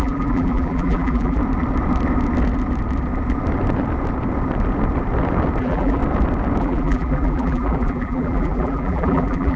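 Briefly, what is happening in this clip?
Steady wind rush and road rumble on a bicycle-mounted camera's microphone during a fast road-bike descent, with tyre hum on the asphalt and occasional small clicks and rattles from bumps.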